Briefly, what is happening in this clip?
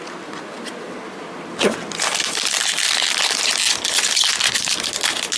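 Plastic wrapper of a trading-card pack crinkling and tearing as it is opened.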